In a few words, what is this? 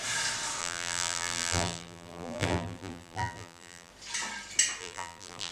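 water tap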